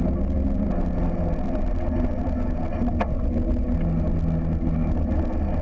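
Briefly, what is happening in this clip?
A buggy's engine running loud and steady over a heavy low rumble, its pitch stepping up and down a little with the throttle as it drives.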